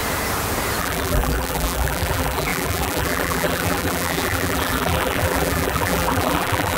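Distant diesel locomotive's low engine rumble, growing slightly louder as the train approaches, with birds calling faintly.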